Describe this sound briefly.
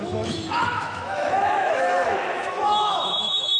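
Indoor futsal play in a sports hall: a ball kicked and bouncing on the wooden floor, shoes squeaking and players shouting, all with the hall's echo.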